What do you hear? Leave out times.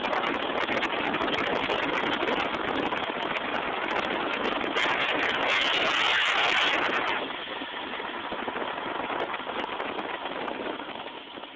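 Wind rushing over a phone microphone with the roll of longboard wheels on asphalt during a fast downhill run: a continuous rough rush.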